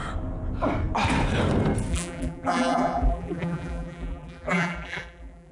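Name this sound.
gasping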